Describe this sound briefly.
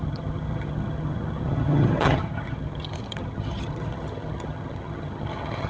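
A car tyre crushing a plastic tray filled with water and flower petals: a series of sharp cracks and snaps of the plastic breaking.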